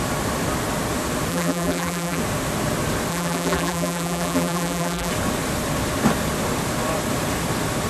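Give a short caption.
Steady machine running noise with a constant hum, broken by a few faint clicks or knocks.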